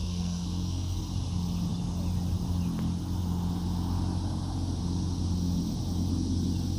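A steady low motor hum runs throughout, with a faint high hiss above it.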